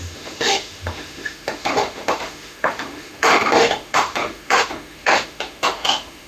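Steel spoon scraping and clinking against a metal wok as it stirs a thick ginger-garlic-green chilli paste frying in coconut oil. An irregular run of short scrapes, loudest in the middle, dying away near the end.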